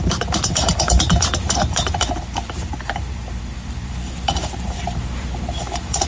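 Light metallic clicks and taps from small hand tools and a cylinder screw against a chainsaw's cylinder while the screws are being started. The clicks come in a quick cluster over the first few seconds, then a few scattered taps near the end.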